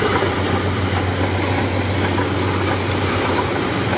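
Kubota rice combine harvester running steadily as it cuts and threshes, its diesel engine giving a constant low drone under the rattle of the machinery. A short, sharp click sounds near the end.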